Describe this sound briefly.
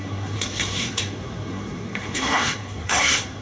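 A metal spatula scraping and clinking against a steel wok and a ceramic bowl as fried tomato pieces are scooped out of the oil. The knocks and scrapes come at irregular intervals.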